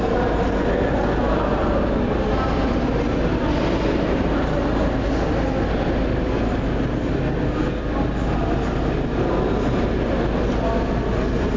ESAD, Caldas da Rainha, Portugal - 1º place
inside the building on the first floor with balcony
stereophonic pickup
28 February 2014, 14:00